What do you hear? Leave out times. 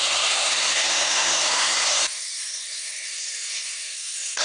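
Angle grinder with a cutting disc slicing through a Ferrari Testarossa's fender panel: a loud, steady high-pitched whine with a harsh cutting rasp.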